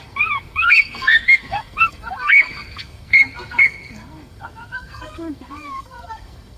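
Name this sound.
dog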